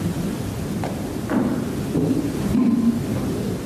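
Steady hiss of room noise in a large lecture hall, with a faint, indistinct murmur of voices from the audience at times.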